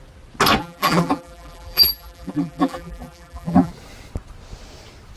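Metal clunks and knocks from parts being handled around a car's suspension arm in the wheel well: about half a dozen sharp knocks at irregular intervals, one about two seconds in ringing briefly like struck metal.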